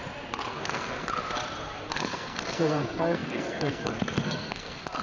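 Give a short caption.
Pickleball play: solid paddles striking a hard plastic pickleball and the ball bouncing on a wooden gym floor, a scatter of sharp knocks coming at irregular intervals from several courts at once, over steady background chatter of many voices.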